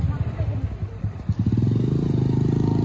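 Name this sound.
vehicle engine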